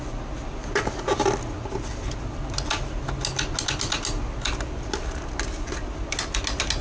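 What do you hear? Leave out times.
Hard plastic casing of a small electric blower being handled, giving several bursts of rapid clicking and rattling, with a faint low hum underneath.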